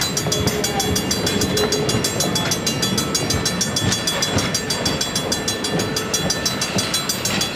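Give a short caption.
Heavyweight steel passenger coaches rolling past at speed, their wheels rumbling and clattering on the rails.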